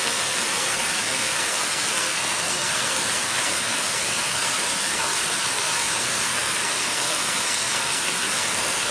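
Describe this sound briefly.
Steady hiss of curry sauce sizzling and reducing in a frying pan over a gas hob, as the base gravy for a jalfrezi cooks down.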